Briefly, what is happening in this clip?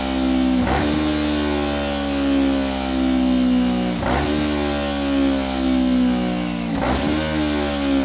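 Kawasaki Ninja 300 parallel-twin engine running on a dyno through a Delkevic stainless steel tri-oval silencer.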